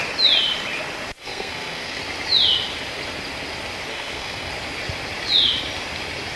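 A bird calling faintly three times, each call one short whistle falling in pitch, a few seconds apart, over a faint steady hiss of forest background.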